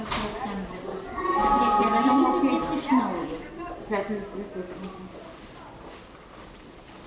health care center, reception, Karoliniskes, Vilnius, Lithuania
healthcare center, poliklinika, Lietuva, Vilnius, Lithuania